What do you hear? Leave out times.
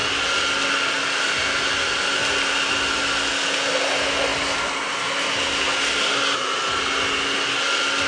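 Miele Triflex HX1 cordless stick vacuum running on its highest suction setting, a steady motor hum and airflow hiss as the powerhead picks up ground coffee from a bare floor.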